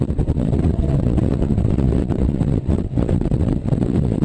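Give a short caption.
Heavy wind buffeting and road noise in the open cockpit of a 1997 Mazda Miata at speed.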